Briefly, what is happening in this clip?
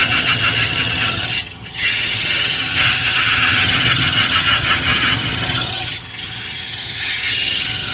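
A parting tool cutting into a large oak blank spinning on a wood lathe, parting off the lid: a steady, loud scraping hiss over the lathe's low hum.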